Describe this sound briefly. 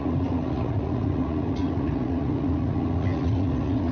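Steady hum of an electric motor running, with one constant tone over a low rumble, and a few faint clicks.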